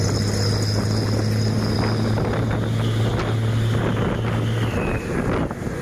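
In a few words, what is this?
wind noise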